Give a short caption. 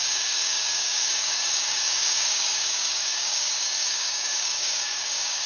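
Work Sharp Ken Onion Edition electric belt sharpener running with a knife edge held against the abrasive belt, a steady grinding hiss.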